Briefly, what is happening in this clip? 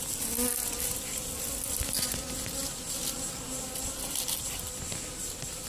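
Bees buzzing at a nest in a rock crevice, a steady wavering drone, with a few sharp clicks and rustles scattered through it.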